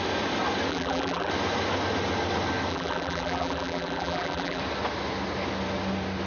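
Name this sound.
freight train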